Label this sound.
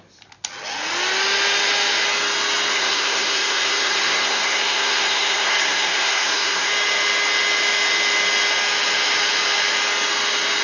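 hair dryer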